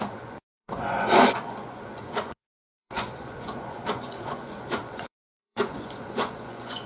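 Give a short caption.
A person slurping and chewing ramen noodles.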